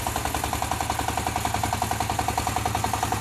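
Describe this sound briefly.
Mini crawler tractor's engine running fast with rapid, even firing.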